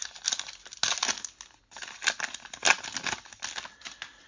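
A 2019 Topps Heritage baseball card pack's wrapper being torn open and crinkled by hand: irregular crackling and rustling, with the sharpest crinkles about a second in and again near three seconds.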